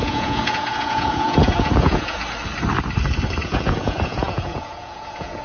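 Outdoor unit of a 2006 Ruud Value heat pump running: a steady hum of its condenser fan and compressor, with a steady tone over the first couple of seconds. A few dull thumps come between about one and a half and two seconds in.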